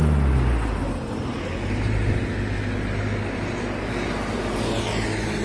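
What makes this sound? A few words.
vehicle engine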